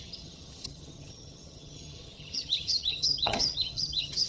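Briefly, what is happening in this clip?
Short runs of high bird chirps repeat throughout.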